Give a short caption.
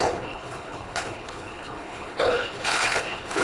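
Metal kitchen utensils clinking and clattering against a stainless steel bowl: about half a dozen sharp, irregularly spaced clinks.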